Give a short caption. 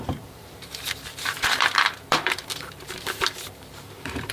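Close handling of plastic: a hinged plastic case clicking open and shut and packaging rustling and tearing.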